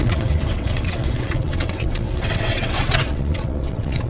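Eating sounds: chewing and scattered small clicks and rustles of handled takeout food and its packaging, over a low steady hum.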